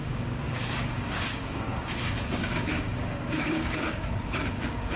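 Handling noise as a hand picks a small foam boat up out of the water: a string of short rustles and knocks, loudest just before the boat is lifted clear, over a steady low background rumble.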